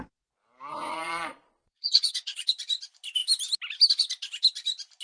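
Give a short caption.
A string of different animal calls: a rooster crowing.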